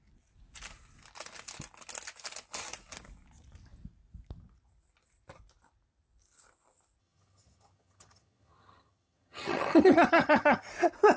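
A cellophane trading-card pack being torn open and crinkled for a couple of seconds, about half a second in, followed by faint rustling as the cards are handled. Near the end comes a louder run of short pitched sounds, each falling in pitch.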